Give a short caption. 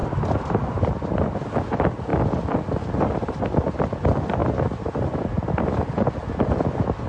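Loud, gusty wind buffeting a phone microphone in an open-top convertible on the move.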